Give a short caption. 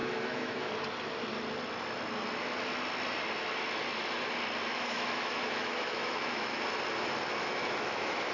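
John Deere tractors pulling silage trailers past close by alongside a forage harvester: a dense, steady noise of diesel engines and rolling, rattling trailers.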